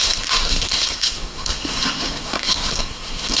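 Dry twigs and forest-floor debris crackling, snapping and rustling as the ground is cleared by hand, in irregular sharp clicks.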